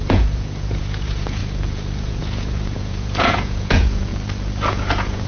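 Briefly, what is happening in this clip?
Axe chopping branches: about five sharp chops at irregular intervals over a faint steady hum.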